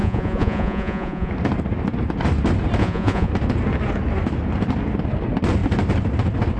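Aerial fireworks shells bursting in quick succession: many sharp cracks and pops over a continuous low rumble.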